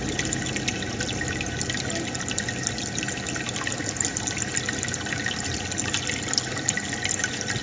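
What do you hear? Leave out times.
Aquarium water bubbling and trickling steadily from the aeration stream, with many small pops of bubbles breaking at the surface.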